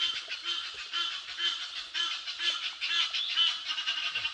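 A flock of geese honking, short calls repeating about twice a second.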